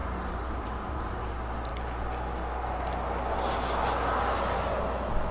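A person chewing a bite of brownie with the mouth closed, with faint scattered mouth clicks and a sharp smack near the end, over a steady low hum.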